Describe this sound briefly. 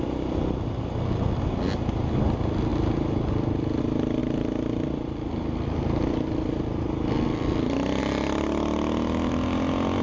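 2006 Yamaha Raptor SE quad's single-cylinder four-stroke engine running hard at speed, heard close from the rider's helmet.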